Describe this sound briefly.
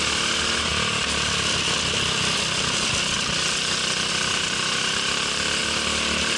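Briggs & Stratton LO206 four-stroke single-cylinder kart engine heard onboard at racing speed. Its pitch rises and falls again and again as the throttle comes off for the corners and goes back on out of them, over a steady rush of wind noise.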